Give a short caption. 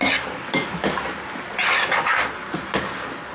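A spoon stirring and scraping diced carrots, potatoes and peas in a stainless steel pot, with irregular clinks and scrapes against the metal over a steady sizzle.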